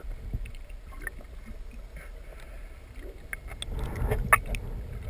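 Underwater ambience picked up by a camera below the surface: a steady low rumble of water with scattered short clicks, most of them about four seconds in.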